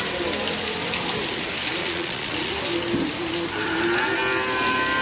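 Rain falling steadily on a city street, with a low wavering tone that keeps going with short breaks, and a vehicle horn sounding for the last second or so.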